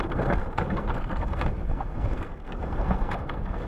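Daymak electric scooter-style e-bike riding over a rough gravel trail: the tyres crunch over loose stones and the bike rattles with rapid, irregular clatter over a steady low rumble.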